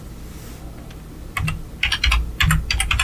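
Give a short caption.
Computer keyboard typing.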